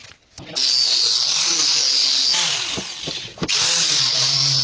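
Hand-held power sander with a round sanding disc running against pine wood. It starts under a second in and runs steadily, with a short click and dip about three and a half seconds in before it carries on.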